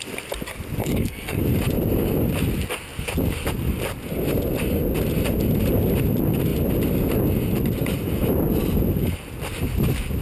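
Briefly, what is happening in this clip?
Wind buffeting an action camera's microphone in paraglider flight, a deep rumble that gusts up and down.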